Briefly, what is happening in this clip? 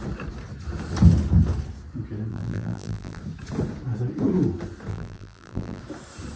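Low, indistinct voices murmuring, with footsteps and shuffling as people walk through a room.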